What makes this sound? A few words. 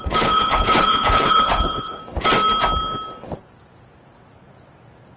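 tone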